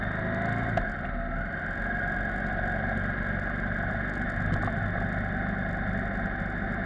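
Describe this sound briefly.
KTM 990 Supermoto R's LC8 V-twin engine running while the bike is ridden.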